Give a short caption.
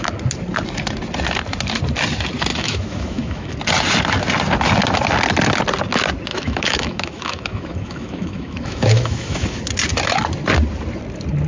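Crinkling and crunching handling sounds: irregular sharp crackles and clicks.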